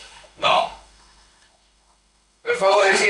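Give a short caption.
A voice trails off.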